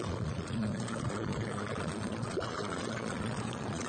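Lake water sloshing and splashing around a bamboo raft as it is pushed along with a bamboo pole, with wind on the microphone.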